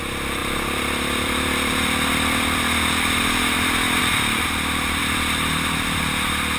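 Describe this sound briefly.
Honda 450 dirt bike's single-cylinder four-stroke engine running at speed, its pitch rising and falling with throttle and gear changes, over a steady rush of wind on a helmet-mounted microphone.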